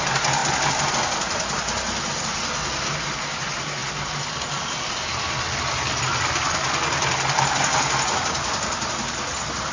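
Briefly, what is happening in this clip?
Battery-powered brick-built model trains running on plastic toy track: a steady electric motor whir with wheels clattering over the track joints.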